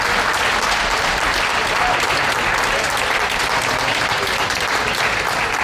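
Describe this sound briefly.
Ringside crowd applauding.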